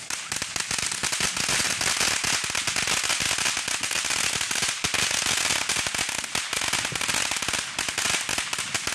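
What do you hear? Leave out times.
Ground fountain firework spraying sparks.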